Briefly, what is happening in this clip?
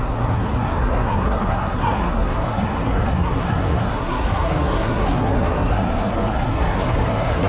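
Steady road noise of a car driving on city roads and highway.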